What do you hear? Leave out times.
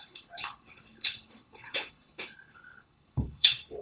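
Close-up eating sounds of biting into and chewing a wedge of watermelon: a string of short, crisp, wet clicks and crunches.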